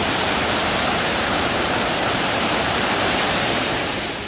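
River water rushing over rocks, a steady even noise that drops away just before the end.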